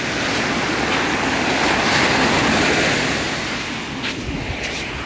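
Small ocean waves breaking and washing up the beach, swelling to a peak about two and a half seconds in and then easing off, with wind buffeting the microphone and a few footsteps on pebbly sand.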